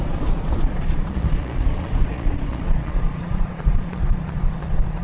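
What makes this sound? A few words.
footsteps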